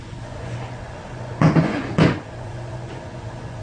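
Two sharp knocks about half a second apart, the second the louder, over a steady low hum.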